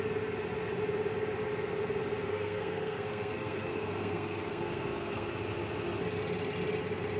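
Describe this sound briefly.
Wood lathe running with a steady motor hum while a hand-held chisel cuts a spinning wooden table leg, giving a rough scraping hiss as shavings come off.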